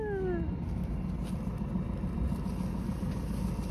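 A single short meow-like cry, like a cat's, right at the start: it rises sharply, then slides down in pitch over less than a second. Under it, a tractor engine keeps up a steady low hum.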